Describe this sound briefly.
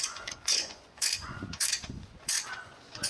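Ratcheting wrench clicking in a string of short strokes as it tightens nylon-insert lock nuts on the compressor pump's mounting bolts.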